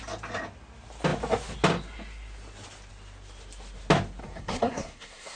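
Sharp wooden knocks and clatter of hand tools and boards being handled on a wooden pallet during nail removal: a quick cluster a little over half a second in, the loudest single knock about three and a half seconds in, and a few lighter ones after.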